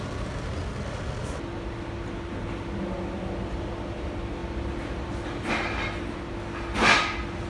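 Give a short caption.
Steady low rumble of kitchen background noise.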